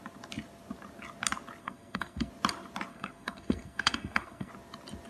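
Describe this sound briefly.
A few scattered sharp taps and a dull thump.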